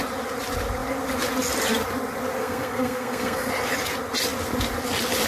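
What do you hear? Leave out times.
Many bees buzzing in a faint, steady hum as they forage on flowering coffee blossoms, with scattered brief clicks.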